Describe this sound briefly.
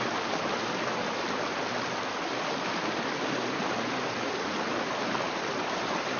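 Steady rushing water of a stream: an even hiss with no separate splashes or other events.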